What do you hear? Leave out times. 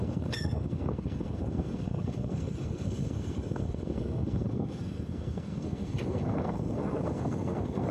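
Heavy diesel machinery running at a road construction site.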